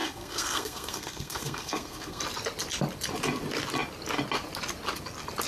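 Several people chewing crispy pata (deep-fried pork knuckle) close to the microphone: irregular wet smacks and crunches, with no steady rhythm.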